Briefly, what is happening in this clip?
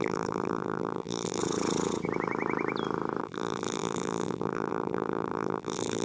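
Domestic cat purring loudly and close, pulsing with each breath, with a few short high chirps now and then.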